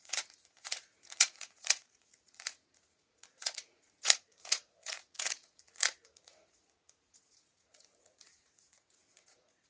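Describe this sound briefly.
Stickerless 3x3 speed cube being turned by hand: a string of sharp plastic clicks and clacks as its layers are flicked. They come in irregular bursts.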